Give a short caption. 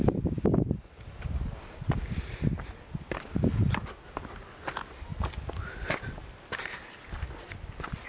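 Footsteps and scuffs on bare summit rock while walking.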